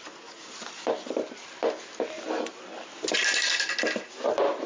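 Hard-soled child's shoes knocking on a wooden floor, a few separate taps, with a short clattering rattle a little over three seconds in.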